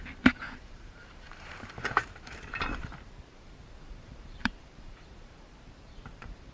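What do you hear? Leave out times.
A small hermetic refrigeration compressor being handled and lifted out of a cardboard box: a few sharp knocks and clinks.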